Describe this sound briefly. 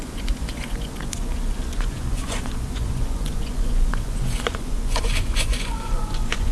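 Kitten eating from a plate.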